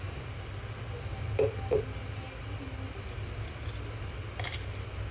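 Two quick hollow knocks of a plastic measuring jug being set down after pouring, about a second in, then a brief crinkly rustle near the end, over a steady low hum.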